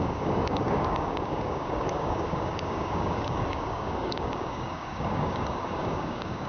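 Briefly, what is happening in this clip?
Ocean surf washing and breaking on the beach, with gusty wind buffeting the microphone.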